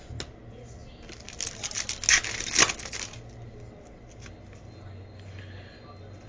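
A stack of trading cards being flipped through and slid against each other by hand: papery rustling and sliding, loudest about two to three seconds in, over a steady low hum.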